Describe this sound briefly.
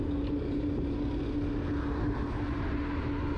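Motorbike engine running steadily at cruising speed.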